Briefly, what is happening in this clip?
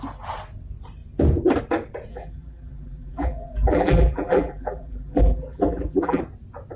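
Irregular, scattered clicks, taps and knocks of hand work on a wardrobe's top-hung sliding-door rail and its hardware.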